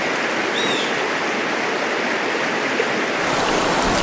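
Mountain stream water rushing over rocks in a steady hiss, with one short high chirp about a second in. About three and a half seconds in the rush turns fuller and a little louder, with more low rumble.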